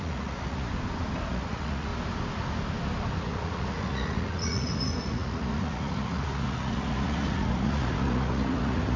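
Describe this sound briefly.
City road traffic: a steady rumble of cars and buses passing.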